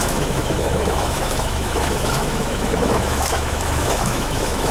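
Steady low rumble and wash of a small fishing boat under way at sea, with wind on the microphone.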